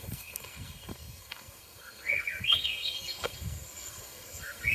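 A songbird singing faintly, a short phrase of stepped rising notes heard twice: once about two seconds in and again near the end.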